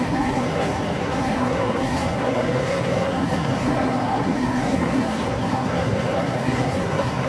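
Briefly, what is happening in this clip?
Farm machinery working corn silage: a loud, steady engine and machine drive with several steady whining tones.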